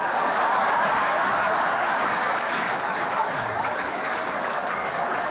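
Stand-up comedy audience bursting into laughter and applause all at once, holding steady and easing off slightly near the end.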